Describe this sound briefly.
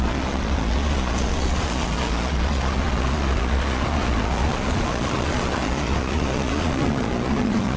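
City street traffic: the steady low rumble of passing vehicles.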